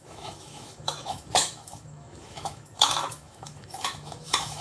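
Kitchen utensils and dishes being handled on the counter: a few separate knocks and scrapes.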